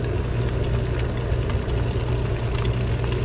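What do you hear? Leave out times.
Steady sizzling and crackling of food cooking on a hot grill, with a low steady hum underneath.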